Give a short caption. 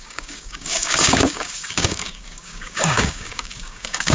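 Split firewood being picked up and loaded into a woven bamboo carrying basket: repeated wooden knocks and clunks as the pieces strike each other and the basket, with rustling of dry brush between them.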